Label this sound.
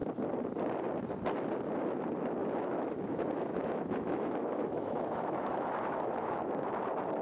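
wind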